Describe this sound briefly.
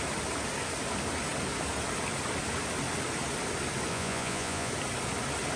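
Mountain waterfall: water falling and rushing in a steady, even roar with no breaks.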